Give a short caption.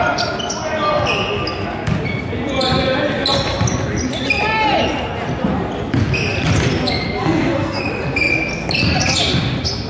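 A basketball being dribbled on a hardwood gym floor, the bounces echoing in the hall, under a steady mix of players' and spectators' voices.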